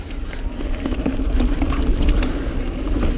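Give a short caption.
Niner EMD 9 hardtail mountain bike ridden over dirt singletrack: steady tyre rumble and wind noise with frequent rattles and clicks from the bike over the bumps, heard from the rider's action camera.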